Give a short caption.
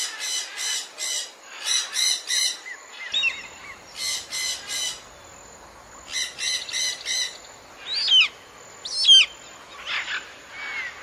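Birds calling.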